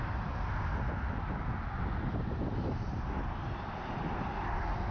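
Steady rushing rumble of wind buffeting an action camera's microphone on an open bridge, loud and fluttering at the low end.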